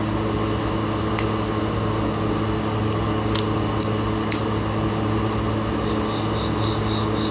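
Steady low electrical hum, with a few faint light clicks as the handle of a click-type torque wrench is turned to set its torque. A faint high chirp repeats about four times a second near the end.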